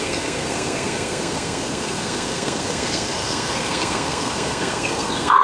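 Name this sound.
bird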